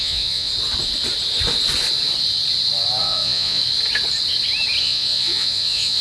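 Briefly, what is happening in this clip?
Steady high-pitched drone of insects.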